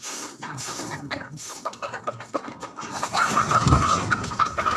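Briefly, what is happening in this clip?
Domestic hens clucking and squawking, unsettled by the cleaning of their coop.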